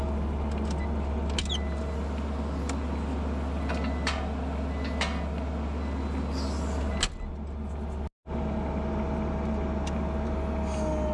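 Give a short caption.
Skid loader engine running steadily with a low rumble and a thin steady whine.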